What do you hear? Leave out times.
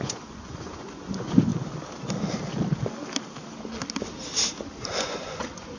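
Outdoor street sound with wind on the microphone and a few soft footsteps and scuffs on a stone pavement as the person filming walks along.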